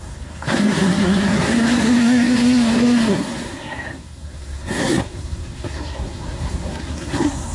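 Penberthy lifting steam injector being started: steam rushes out loudly for a few seconds with a low hum in it that steps up in pitch, then drops to a quieter steady hiss with one short spurt, as the injector picks up water from the bucket and starts feeding the boiler.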